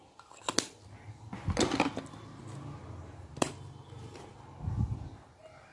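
Lipstick tubes being handled, with a few sharp clicks as the clear plastic cap comes off a lipstick and rustling knocks in between.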